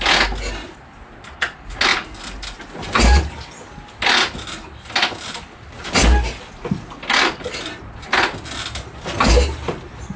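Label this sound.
motorcycle kick-start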